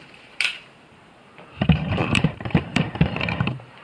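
DonJoy knee brace being handled and pulled up the leg: a short scrape about half a second in, then a couple of seconds of rustling straps and padding with several sharp clicks from the brace's frame.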